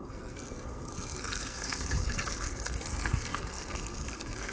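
Hot oil sizzling and crackling in a frying pan as a cornstarch-dredged whole sand sole goes in to fry, the sizzle swelling about a second in.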